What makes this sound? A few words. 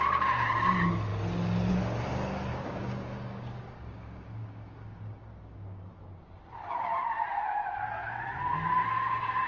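RC car motor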